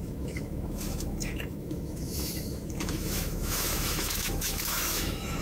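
A person chewing a mouthful of crispy fried chicken, with the chewing noises louder about three to five seconds in, over a steady low hum.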